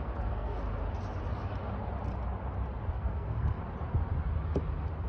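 Pliers clicking against a small metal retaining ring as it is worked onto a clutch master cylinder. A few small clicks come in the second half, the sharpest just before the end, over a steady low background rumble.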